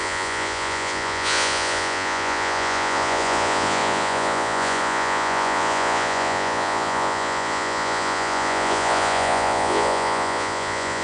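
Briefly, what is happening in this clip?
A pair of GE AC4400CW diesel locomotives switching ore cars on the dock: a steady rumble of engines and rolling cars with a thin wheel squeal and a few sharp clanks.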